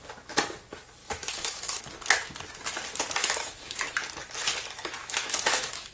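Plastic-foil trading-card pack wrappers crinkling and crackling as card packs are handled and torn open.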